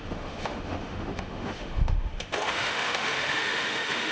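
Clicks and knocks as a hand presses the lid onto a mixer grinder jar. About two seconds in, the mixer grinder's motor switches on and runs steadily with a hum, grinding sautéed mint and onions into chutney paste.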